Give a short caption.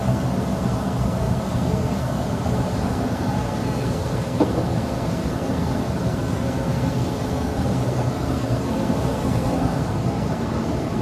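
Steady mechanical hum of background machinery.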